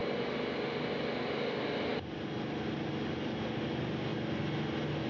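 Steady mechanical hum with outdoor noise from the Soyuz launch pad machinery as the service gantry arms are moved, shifting abruptly in tone and dropping slightly in level about two seconds in.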